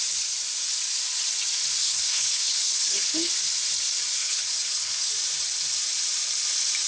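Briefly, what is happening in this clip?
Bombil (Bombay duck) fish coated in cornflour and rava frying in hot oil in a pan: a steady sizzle with a few brief pops.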